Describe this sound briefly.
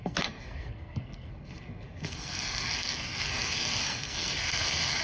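A pencil tapping and scraping through fine sand in a tray.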